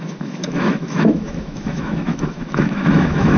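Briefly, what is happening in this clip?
Close handling noise as hands work a trotline around a tree root.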